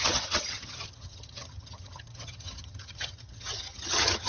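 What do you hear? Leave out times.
Clear cellophane wrapping crinkling and rustling in irregular bursts as it is pulled off a birdseed ornament, with the crinkle-cut paper shred filler rustling along with it.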